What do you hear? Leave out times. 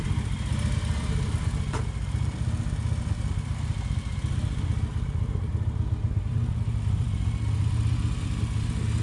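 2006 Victory Touring motorcycle's 1,507 cc V-twin engine idling steadily.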